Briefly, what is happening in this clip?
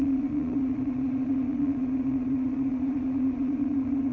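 Loud, steady mechanical hum of a container ship's machinery, one constant tone over a noisy rumble.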